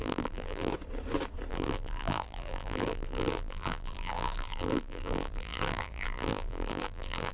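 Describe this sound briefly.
Frozen milk ice being bitten and chewed close to the microphone.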